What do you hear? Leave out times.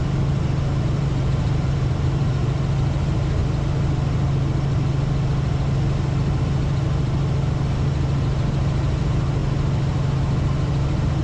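Helicopter in flight: the engine and rotor give a loud, steady drone with a strong low hum that holds unchanged throughout.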